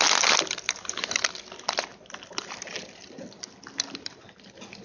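Handling noise from a handheld phone's microphone: a short, loud burst of rubbing and scraping against skin or cloth in the first moments, then only faint scattered clicks and rustles.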